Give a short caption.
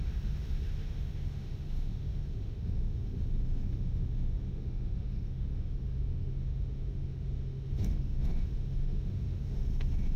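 Car engine running steadily while driving, with the low rumble of tyres on an unpaved dirt road heard from inside the cabin.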